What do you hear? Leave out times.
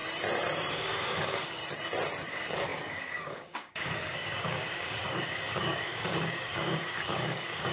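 Electric hand mixer running steadily, its beaters whipping cream in a plastic bowl.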